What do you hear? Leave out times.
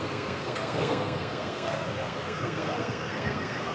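Several radio-controlled model cars racing around an indoor track, their motors whining up and down in pitch as they accelerate and brake, over tyre and hall noise.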